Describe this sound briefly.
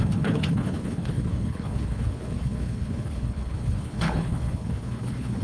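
The diesel engine of a Hitachi Zaxis 50 mini excavator runs steadily while the boom and arm are worked.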